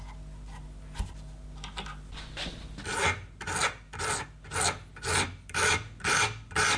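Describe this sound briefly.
Back-and-forth abrasive strokes on metal, worked by hand.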